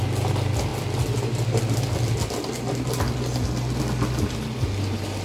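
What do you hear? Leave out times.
N-scale model freight train running along the track, its wheels rattling and clicking over the rail joints, over a steady low motor hum.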